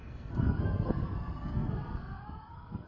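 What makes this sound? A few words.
vehicle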